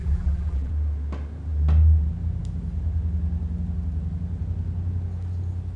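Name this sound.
rumble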